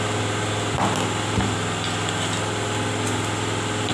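Three light clicks of a wooden spoon knocking against a small glass bowl while a paste is scooped and stirred, the first one the loudest, over a steady low background hum.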